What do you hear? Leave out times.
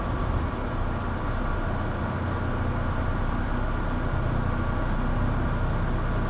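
Mercedes-Benz Citaro C2 G articulated bus running in service, a steady engine and road rumble heard on board.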